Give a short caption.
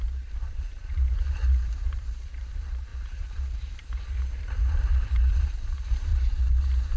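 Wind buffeting an action camera's microphone during a snowboard descent, a gusty low rumble.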